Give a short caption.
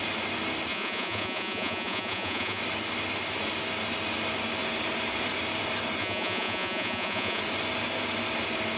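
CNC lathe running at idle: a steady mechanical hum and hiss with several constant tones, unchanging throughout.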